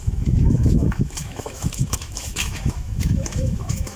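Footsteps on a paved alley, irregular taps over a low, uneven rumble.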